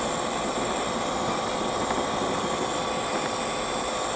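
Steady road and engine noise of a moving car, heard from inside the cabin through a dashcam microphone, with a faint steady whine.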